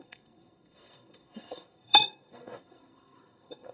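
A sharp, ringing clink of glass or dishware on the table about two seconds in, with a smaller clink at the start and light handling sounds between.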